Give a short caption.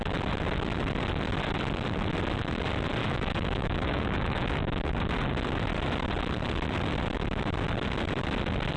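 Loud, steady rush of air noise on the onboard camera of a Sky Surfer RC motor glider in flight, even and unbroken with no clear pitch.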